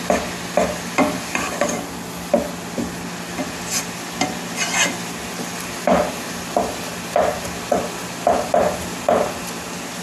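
Wooden spatula stirring ground chicken in a nonstick saucepan: irregular scrapes and knocks against the pan, about two a second, loudest a little past the middle and dying away near the end, over a faint sizzle from the pan on the gas flame.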